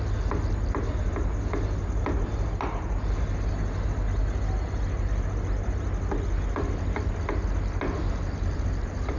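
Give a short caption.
Trackside ambience: insects buzzing steadily and high over a low, even rumble.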